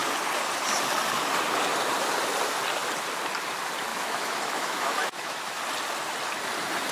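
Small waves washing and swirling over a rocky sea shore: a steady rushing noise, with a brief dip about five seconds in.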